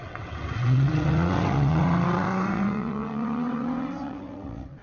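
Historic rally car's engine accelerating hard at full throttle, its pitch rising steadily through a long pull after a quick gear change about one and a half seconds in. The sound cuts off suddenly near the end.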